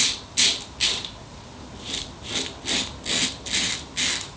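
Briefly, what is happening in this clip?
Merkur Futur double-edge safety razor on its highest setting, fitted with a new Lord Platinum blade, cutting lathered stubble.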